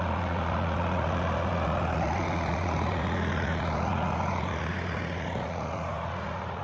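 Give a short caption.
Indo Farm tractor's diesel engine running steadily as it pulls a laser land leveller.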